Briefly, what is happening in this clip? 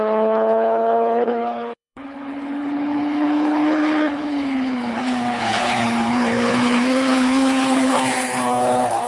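A succession of small hatchback rally cars (Renault Clios, a Citroën C2) at full attack, their engines revving hard with the pitch climbing as they accelerate through the gears. The sound cuts abruptly from one car to the next.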